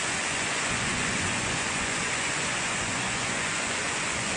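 Heavy rain pouring down steadily, a dense even hiss of a downpour.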